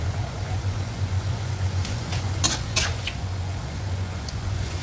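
Chicken adobo simmering in a non-stick wok over a steady low hum, the chicken breast cooking through in the sauce. In the second half come a handful of short clicks and scrapes of a spatula against the wok.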